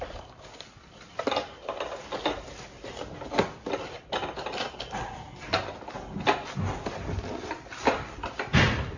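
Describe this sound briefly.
A plastic toy and its cardboard packaging being handled as the toy is untwisted from its backing: irregular small plastic clicks and rustling.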